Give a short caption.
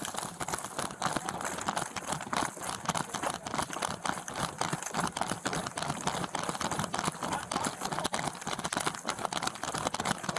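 Fast running footsteps on a hard floor, picked up by a police body camera that jolts with every stride.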